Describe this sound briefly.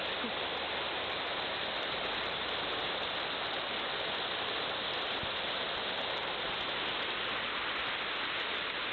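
A loud, steady rushing noise like running water.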